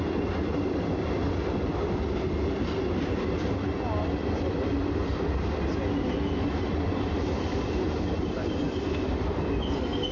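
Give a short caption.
FS Class E.464 electric locomotive and its coaches passing slowly along the platform, with a loud steady low rumble and hum.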